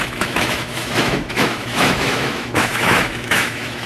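Clear plastic wrapping on flower bouquets crinkling and rustling in irregular bursts as the bouquets are handled and set into a cardboard box.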